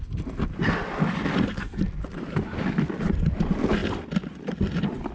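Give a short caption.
Hiker shuffling and sliding along a sandstone ledge: irregular scrapes, rustles and knocks of body, clothing and camera against the rock.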